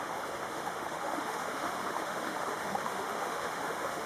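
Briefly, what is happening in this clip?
Small rocky mountain creek splashing and trickling over stones in little cascades, a steady rushing of water.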